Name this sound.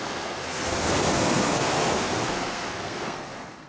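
sound effect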